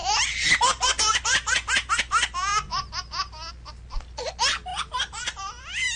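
Young man laughing hard: a long run of high-pitched laughs, several short bursts a second, that dies down near the end.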